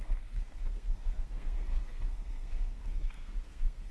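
Steady low rumble of wind buffeting an action camera's microphone on an open fishing boat at sea, with faint water and boat noise underneath.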